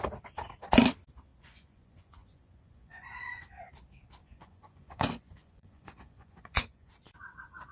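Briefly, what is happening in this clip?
Scissors cutting a thin plastic sheet.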